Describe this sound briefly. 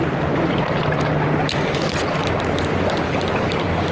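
Steady rush of the Colorado River's current flowing past a gravel bank.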